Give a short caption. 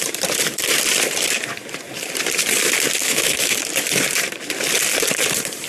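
Large cellophane bag crinkling loudly as a wreath is slid into it and the bag is worked over it by hand, in several spells with short lulls between them.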